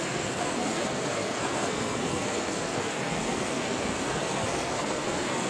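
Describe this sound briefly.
River water rushing steadily over rocks and rapids.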